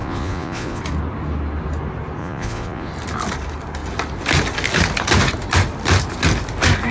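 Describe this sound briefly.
Staples snapping out of an upholstered chair's frame one after another as the velvet dust skirt is ripped off with pliers.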